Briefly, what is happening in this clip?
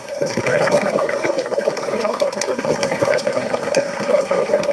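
Scuba regulator breathing heard underwater: a short hiss of inhalation through the regulator.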